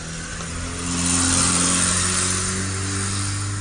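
DeWalt variable-speed electric polisher running: a steady motor hum with a high hiss from the pad, swelling about a second in, then dropping off near the end.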